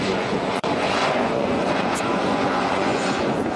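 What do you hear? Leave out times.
Westland Wasp HAS1 helicopter in display flight.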